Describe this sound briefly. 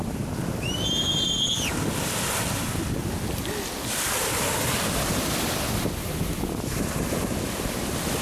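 Small surf waves breaking and washing up a sandy beach, with wind rumbling on the microphone.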